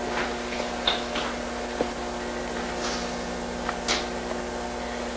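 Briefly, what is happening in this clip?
Steady electrical hum over room tone, with a few faint short sounds scattered through.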